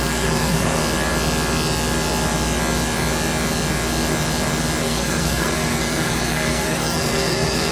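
Corded electric pet grooming clippers running steadily as they shave through a dog's long coat.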